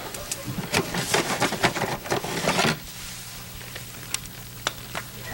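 Cedar log fire crackling and popping in a fireplace: a dense flurry of sharp pops for the first three seconds, then a few scattered pops over a steady low hum.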